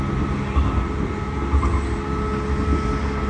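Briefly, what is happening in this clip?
A Siemens-Düwag NGT6DD low-floor tram in double traction running, heard from inside its rear cab: a steady low rumble with a few knocks from the wheels on the track. A traction-motor whine slowly falls in pitch as the tram slows.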